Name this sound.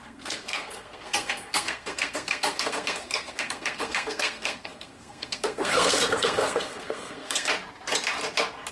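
recoil starter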